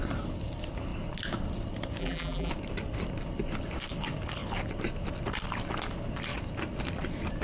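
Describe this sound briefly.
Close-miked eating: crisp bites and crunchy chewing of food eaten by hand, with many short, sharp crunches scattered throughout at a low overall level.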